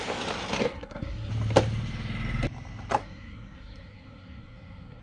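Clear plastic wrapping and cardboard packaging rustling and crinkling as a diecast model car is handled out of its box. A low hum sounds for about a second and a half, with a sharp click about one and a half seconds in and another a moment later, then only quieter handling.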